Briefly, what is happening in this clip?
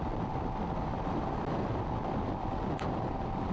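Royal Enfield Himalayan at highway speed.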